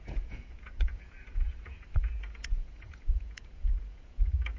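Footsteps on a wet road, about two a second, each with a dull thud and a short click as a camera-carrying person walks, over a faint hiss of rain.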